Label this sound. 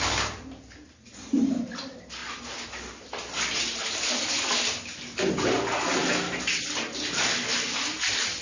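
dog bath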